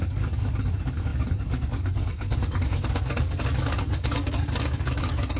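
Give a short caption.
Lifted 1970s Ford pickup's engine running just after being started, its exhaust loud and steady.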